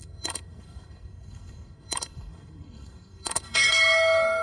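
A few sharp clicks, then one loud metallic ring near the end that fades away over about a second and a half.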